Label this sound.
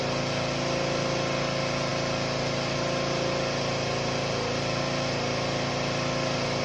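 car engine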